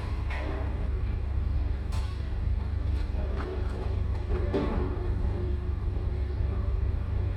高雄火車站, 三民區 Kaohsiung City - Construction sound
At the station square, Construction sound